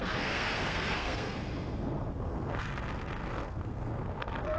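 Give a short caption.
Heavy wind buffeting the microphone during a wingsuit flight.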